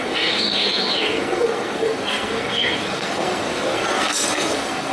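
Small birds chirping, with a few short falling chirps, and a brief clatter about four seconds in.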